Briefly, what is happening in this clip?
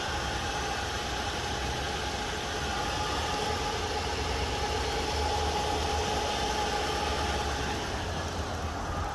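Steady low rumble of motor vehicle noise.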